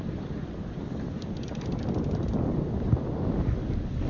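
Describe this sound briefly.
Wind buffeting the microphone, a steady low rumble.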